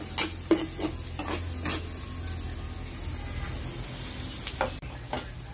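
Chopped onion and garlic sizzling in oil in a stainless steel wok, with a metal spatula stirring them and clinking against the pan about half a dozen times.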